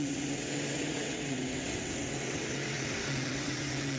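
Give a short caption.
Methanol-fuelled six-cylinder John Deere pulling-tractor engine running loud and steady.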